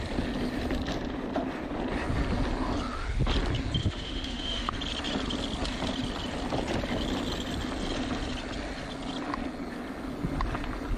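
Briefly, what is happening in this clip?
Mountain bike riding down a loose gravel and dirt trail: a steady rumble of tyres over the gravel with small rattles from the bike, and wind on the microphone.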